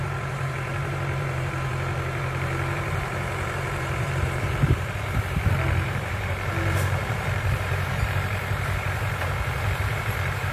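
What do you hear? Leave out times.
Mahindra 475 DI tractor's four-cylinder diesel engine running steadily while driving a rotavator through the soil.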